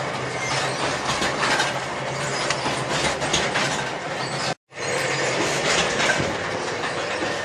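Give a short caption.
Paper plate making machinery running with a continuous, dense mechanical clatter.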